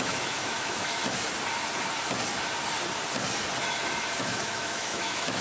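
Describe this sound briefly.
Concrete roof tile machine running.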